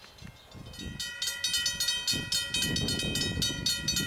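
Railway level crossing alarm bell that starts ringing about a second in, with rapid, even strokes and several steady ringing tones: the crossing warning for an approaching train. Gusts of wind rumble on the microphone.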